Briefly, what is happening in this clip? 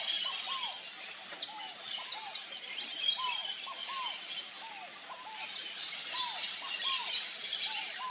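Saffron finch singing.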